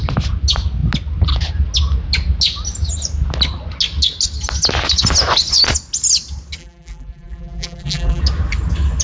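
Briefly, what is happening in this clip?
Rapid, high-pitched animal chirps and squeaks mixed with sharp clicks, over a steady low rumble.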